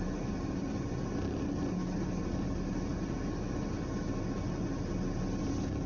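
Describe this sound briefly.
A van's engine and cab noise at low speed, heard from inside the cab as a steady low drone.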